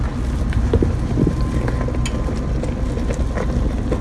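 Pot of blackberry juice at a low boil, a faint steady bubbling with scattered small pops, while dumpling dough is dropped in by hand.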